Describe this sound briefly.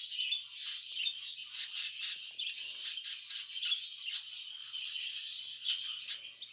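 A cage of pet budgerigars chattering and warbling nonstop.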